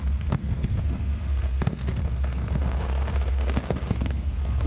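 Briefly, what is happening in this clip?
Fireworks display: shells launching and bursting in quick succession, dozens of overlapping booms and pops with crackle, with no break.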